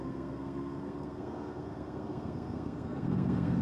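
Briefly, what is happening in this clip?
Motorcycle engine running steadily at road speed with wind and road noise on an onboard camera.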